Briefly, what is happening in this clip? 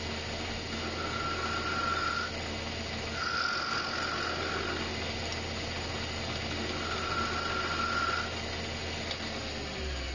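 Small metal lathe running, its four-jaw chuck spinning while the tool turns down an orange G-10 ferrule on a carbon fibre cue shaft.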